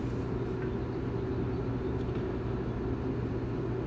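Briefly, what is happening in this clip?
Contoure RV-200S-CON convection microwave running on its popcorn cycle: a steady, even hum.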